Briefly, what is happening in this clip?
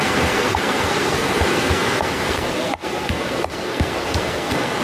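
Pestle knocking in a small mortar, pounding red chilies, garlic and salt.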